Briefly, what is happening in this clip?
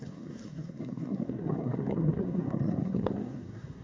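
Spinning reel being cranked against a hooked fish, with water slapping at the boat hull and wind on the microphone: an uneven run of knocks and clicks over a low rumble.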